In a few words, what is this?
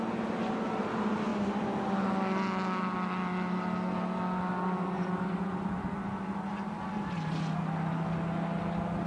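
race car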